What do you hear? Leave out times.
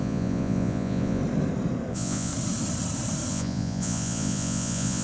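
A 4x4 vehicle's engine revving and labouring as it drives through heavy sand. The sound comes in several short clips that cut abruptly.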